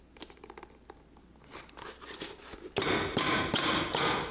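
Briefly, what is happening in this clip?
Cobbler's hammer tapping a freshly stuck black rubber wedge layer onto the heel of a leather dress shoe to set the bond.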